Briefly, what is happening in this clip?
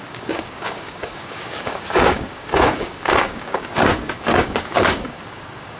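Fabric window cover of an inflatable air tent being handled and folded back.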